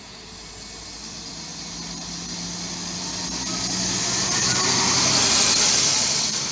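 Two coupled PESA SA135 diesel railcars passing close by: their engines running and their wheels on the rails, growing steadily louder to a peak about six seconds in as the cars go past, then easing off. A thin high whine sounds near the loudest point.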